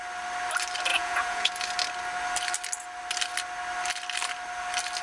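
Flour being shaken and scooped from a paper bag into a measuring cup: light taps, scrapes and rustles, over a steady even hum.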